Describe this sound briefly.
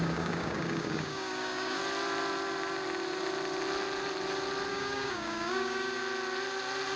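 Blade 200 QX quadcopter's brushless motors and propellers whining in flight, heard from the camera mounted on it. The whine changes pitch with the throttle.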